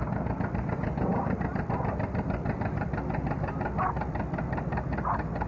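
Antique John Deere two-cylinder tractor engine under load, pulling a weight-transfer sled, running with a rapid, even popping beat.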